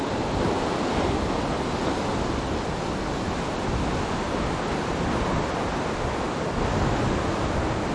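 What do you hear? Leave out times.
Sea waves washing on the shore as a steady rush, with wind buffeting the microphone in uneven low rumbles.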